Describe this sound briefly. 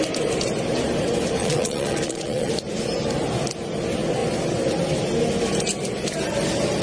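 Plastic packaging crinkling and rustling in the hands, in short crackles, over a loud, steady low rumble and murmur of background noise.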